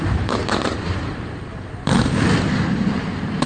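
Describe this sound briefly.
Daytime fireworks display: a continuous barrage of aerial shells and firecrackers bursting in quick succession.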